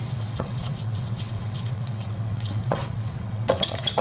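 Wire whisk stirring wet cake batter in a glass bowl: soft squelching at first, then, from about three and a half seconds in, quick rapid clinks of the wire against the glass. A low steady hum runs underneath.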